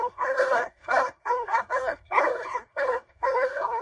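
Treeing Walker coonhound barking treed at the base of a tree: a fast run of loud, ringing barks, some short and some drawn out into bawls, the sign that the hound has a raccoon up the tree.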